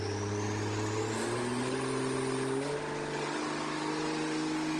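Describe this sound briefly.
Yamaha MD750 420-horsepower marine diesel engine running on a test stand.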